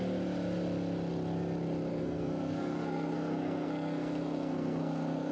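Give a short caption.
Mega truck engine held at high revs while the truck churns through mud.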